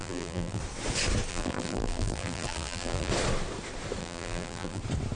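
Rustling and shuffling of bedding being handled inside a car: a pillow and comforter pushed about, with a few soft knocks. It is busiest for a couple of seconds starting about a second in, then eases off.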